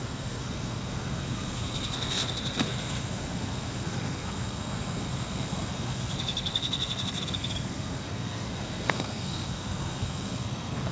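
Steady outdoor background noise with two short, high-pitched rapidly pulsed trills, about a second in and again about six seconds in, and a couple of sharp clicks.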